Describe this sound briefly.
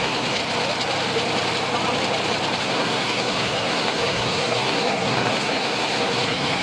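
Three small air-cooled single-cylinder engines coupled into a homemade three-cylinder unit, running together at a steady speed on a test run. They make a loud, continuous clatter.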